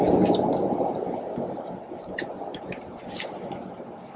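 Clear slime being squished and folded by hand through loose glitter: a low rough rustle that fades over the first couple of seconds, then scattered small sticky clicks and pops.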